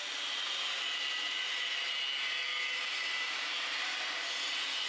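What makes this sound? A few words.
angle grinder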